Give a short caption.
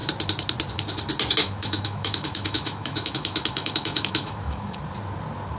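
Metal palette knife mixing and spreading thick acrylic paint on a board.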